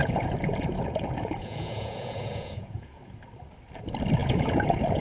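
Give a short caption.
Scuba diver breathing through a regulator underwater.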